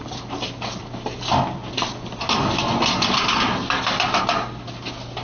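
Footsteps on a hard hallway floor, then a steel school locker's latch rattling and its door clanking open: a quick run of metallic clicks and clatters starting about two and a half seconds in and lasting about two seconds.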